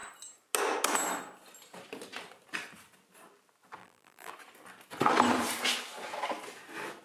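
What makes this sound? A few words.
hammer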